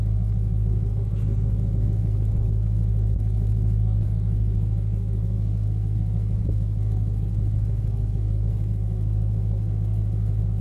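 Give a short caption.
BMW E90 M3's V8 idling through a Meisterschaft GT exhaust during its cold start.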